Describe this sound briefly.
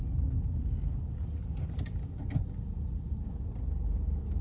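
A car driving along a road: a steady low rumble of engine and road noise, with a few faint ticks.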